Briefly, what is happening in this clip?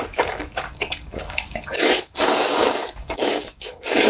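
A person slurping ramen noodles from a spicy kimchi sausage stew in several loud, wet sucking draws.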